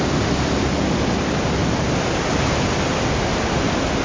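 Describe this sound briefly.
Steady, loud rushing of ocean surf breaking along the shore.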